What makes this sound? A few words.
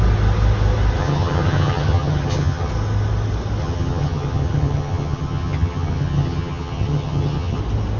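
bus engine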